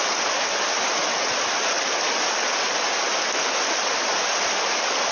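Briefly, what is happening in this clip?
Fast river water rushing steadily over rocks through a stretch of whitewater rapids.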